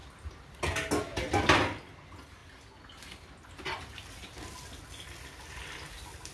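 Water from a kitchen tap splashing in the sink, loudest for about a second shortly after the start, then fainter, with light clinks of dishes.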